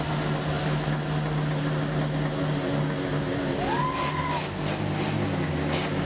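A motor vehicle's engine running at a steady speed, with a short high tone that rises and then holds briefly about four seconds in.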